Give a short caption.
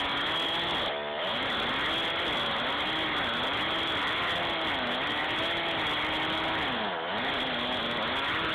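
Two-stroke chainsaw running at high revs while cutting into a tree trunk, its engine note wavering up and down as the chain bites under load. A few times it drops briefly in revs and picks up again.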